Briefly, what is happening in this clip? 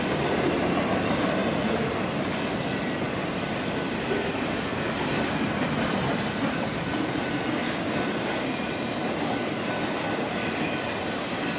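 Double-stack intermodal well cars rolling past at speed: a steady, loud rush and rumble of steel wheels on rail.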